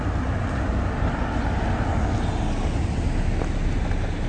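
Steady outdoor noise of wind rumbling on the phone's microphone, with road traffic passing.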